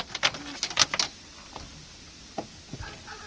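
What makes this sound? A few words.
bird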